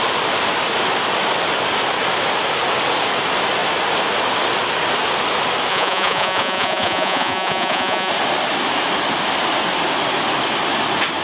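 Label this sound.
river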